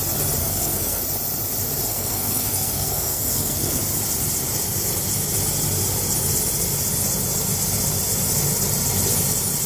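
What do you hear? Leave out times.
Bell 407 helicopter's Rolls-Royce 250 turboshaft engine running at ground idle with the rotor turning, a steady high turbine whine over a low rumble, while the helicopter warms up on the pad before lift-off.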